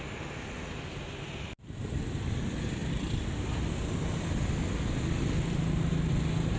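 Steady outdoor city noise: distant traffic rumble with wind on the microphone. It cuts out abruptly about one and a half seconds in and comes back louder, with a low steady hum in the second half.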